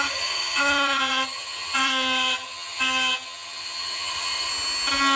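Handheld electric rotary tool running with a small carving bit against the rim of a turned wooden cup: a steady high whine that swells louder in several short spells of about half a second to a second.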